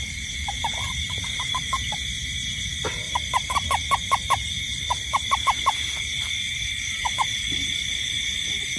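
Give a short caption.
Steady, high night-time insect trilling.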